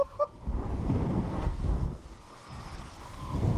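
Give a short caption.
Water rushing and splashing around an inflatable tube sliding down a water slide, in loud surges.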